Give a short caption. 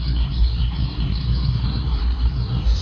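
Outdoor ambience.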